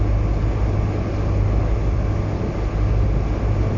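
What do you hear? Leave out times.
Steady low drone of a tour boat's engine.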